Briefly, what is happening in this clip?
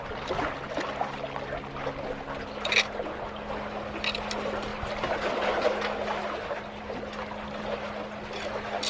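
Seawater sloshing and lapping among concrete tetrapod blocks, with wind on the microphone.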